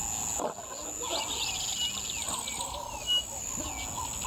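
Two male lions feeding on a zebra carcass, growling low as they tear and chew at the meat. A bird gives a few short chirps in the background.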